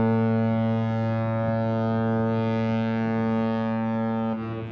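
Ship's horn sounding one long, deep blast that starts abruptly, holds steady for about five seconds and then dies away.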